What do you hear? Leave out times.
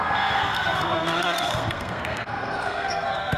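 Volleyballs being struck and bouncing on the court, a series of sharp smacks spread through the rallies, with players' shouts and background voices throughout.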